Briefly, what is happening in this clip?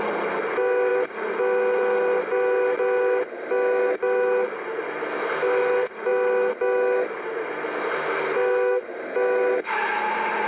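Emergency vehicle siren wailing in rising and falling sweeps.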